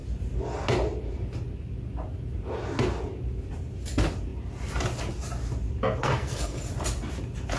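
A few sharp knocks and clunks, about a second or two apart, then softer rustling: an office chair being moved and sat in at a desk, and things being put down on it.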